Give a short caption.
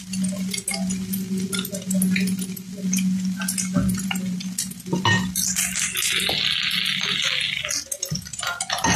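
Fried rice being stirred and scraped around a pan with a silicone spatula, with scattered taps and clicks against the pan.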